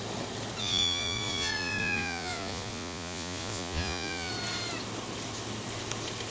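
Eleven-week-old kittens meowing: three high calls that each slide down in pitch, about half a second in, about one and a half seconds in and about four seconds in.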